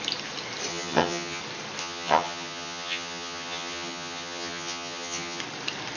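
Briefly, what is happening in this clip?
Chicken pieces deep-frying in hot oil in a kadai: a steady sizzle with a few sharp pops.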